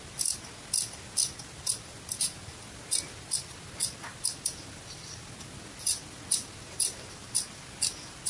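Scissors snipping through cotton fabric, trimming the excess seam allowance close to the stitching of a sewn face mask. A run of about a dozen short, sharp snips, a pause of about a second, then another run of about eight, roughly two snips a second.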